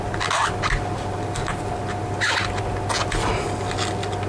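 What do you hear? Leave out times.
A thumb rubbing double-sided tape off a black plastic screen frame: short scratchy rubbing strokes in irregular clusters.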